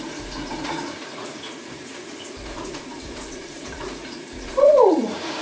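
Water running steadily from a newly installed rainfall shower head. About four and a half seconds in comes a brief, loud squeal that falls in pitch.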